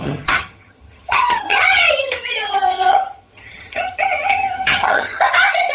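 A dart strikes the spinning mystery-wheel dartboard with a short sharp knock under half a second in. It is followed by a girl's long wavering cry that falls in pitch, then laughter.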